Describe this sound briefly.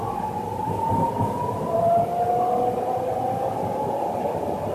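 BART train's electric propulsion whining as the train accelerates away from the station, heard from inside the car: two steady tones glide slowly upward in pitch over the rumble of the car.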